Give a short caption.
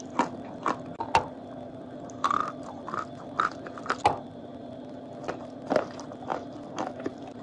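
Close-miked biting and chewing of a crumbly chalk block: sharp, crisp crunches at irregular intervals with softer chewing between them, over a steady background hum.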